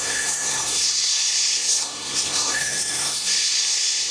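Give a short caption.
CNC router spindle running at high speed while a small bit cuts a block in repeated passes.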